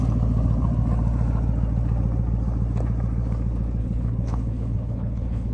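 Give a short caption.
1966 Ford Mustang coupe's engine running at a low, steady speed as the car drives slowly up and past, growing louder as it nears, with tyres crunching on gravel as it passes close.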